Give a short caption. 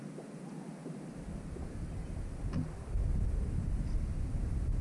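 Wind buffeting the camera microphone, a low gusty rumble that swells and fades.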